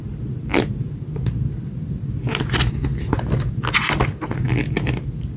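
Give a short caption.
Pages of a paperback manga volume being turned and flicked by hand: faint paper rustles in about six short bursts over a low steady hum.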